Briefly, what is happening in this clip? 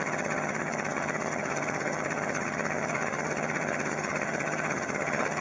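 Chang Jiang 750's flat-twin engine running steadily and loud.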